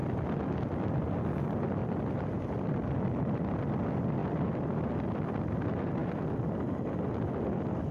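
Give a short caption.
Wind buffeting the microphone of a moving Bajaj Pulsar 150 motorcycle, with its air-cooled single-cylinder engine running underneath at a steady cruise.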